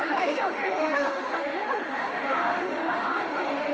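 Crowd of women talking over one another: loud, continuous chatter of many overlapping voices.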